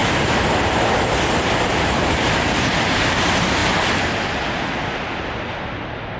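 Coupled E5 and E6 series Shinkansen passing through a station at about 300 km/h: a loud rushing noise of air and wheels on rail that starts fading about four seconds in as the tail end goes by.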